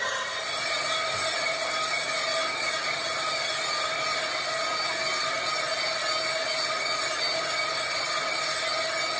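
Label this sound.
machine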